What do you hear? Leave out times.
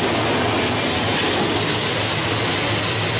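Stainless-steel spiral-auger potato machine of a french fries line running: a steady, even noise over a constant low hum.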